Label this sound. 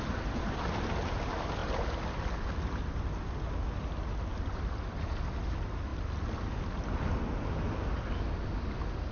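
ocean waves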